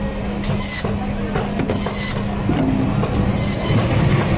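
Electric band saw (bone saw machine) running with a steady hum while rohu fish is pushed through the blade; four short, high-pitched cutting noises, about one every second and a bit, as the blade slices through the fish's flesh and backbone.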